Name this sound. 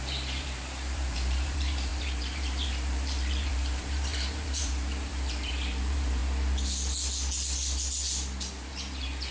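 budgie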